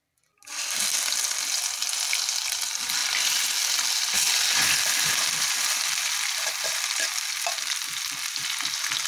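Ground green peas hitting hot melted ghee in a pan: a sizzle that starts suddenly about half a second in and carries on steadily, with a spoon stirring and scraping the paste through it.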